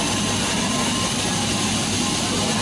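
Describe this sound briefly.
Polypropylene hollow-sheet extrusion line running: a steady mechanical din of motors and fans with a few constant tones, a low hum and a higher whine, unchanging throughout.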